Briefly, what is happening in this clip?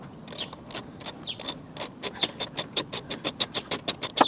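10 mm socket ratchet clicking as a seat bolt is unscrewed.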